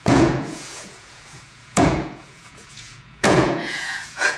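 Three sudden impacts like slams or hits, roughly a second and a half apart, each dying away quickly.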